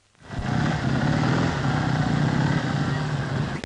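Motor vehicle engines running, on old film sound, with strong low rumble; the sound starts about half a second in and cuts off abruptly with a click near the end.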